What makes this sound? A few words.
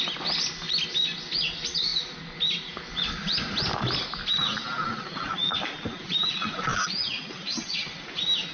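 bird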